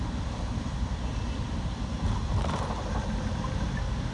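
Steady low rumble of road and engine noise heard from inside a moving vehicle, with a single sharp knock a little past halfway.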